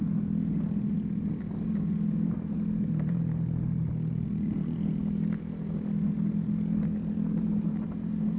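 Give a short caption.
Motorcycle engine running steadily at road speed, heard from on the bike, with rushing wind.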